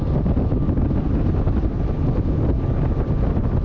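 Wind buffeting the microphone aboard a boat underway, over the steady low rumble of the boat running, with a faint steady whine.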